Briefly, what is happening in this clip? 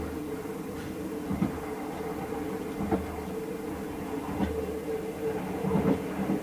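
Running noise inside a 24-series sleeper coach moving at speed: a steady hum and rumble, with repeated clacks and thumps of the wheels over rail joints.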